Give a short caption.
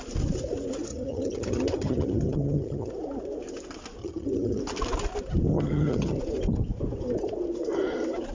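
Many domestic pigeons cooing over one another without a break, with scattered short flutters and claps of wings.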